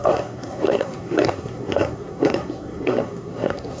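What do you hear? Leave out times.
A person chewing and crunching pieces of a baked, unglazed clay pot close to the microphone.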